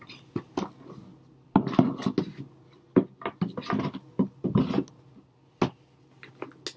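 Cardboard box of an eyeshadow palette being opened and handled: irregular scratching and rustling with sharp clicks and taps.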